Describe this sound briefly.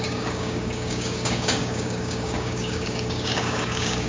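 Raccoon eating cat food from a bowl: irregular small crunches and clicks of chewing, over a steady low hum.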